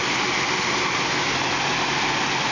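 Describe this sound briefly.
Waste plastic film crushing and washing line running: steady machinery noise with a constant low hum.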